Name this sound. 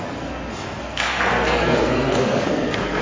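table tennis ball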